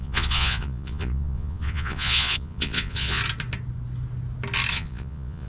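Hand ratchet with a 13 mm socket clicking in about four short spells, with a few single clicks between, as the skid plate's front bolts are loosened.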